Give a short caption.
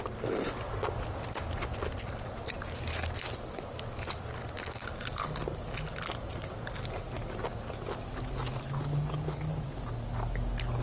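Close-up eating sounds: a person biting and chewing roasted seaweed sheets, enoki mushrooms and ribbon pasta, with an irregular run of short crisp crunches and clicks.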